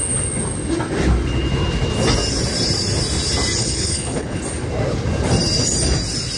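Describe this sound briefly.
Long freight train of covered hopper wagons rolling steadily past close by: a continuous rumble with wheels clicking over rail joints, and a high thin wheel squeal that comes and goes.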